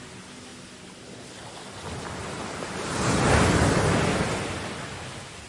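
Small waves washing onto a sandy beach: one gentle surge of surf swells up about three seconds in and slowly fades away.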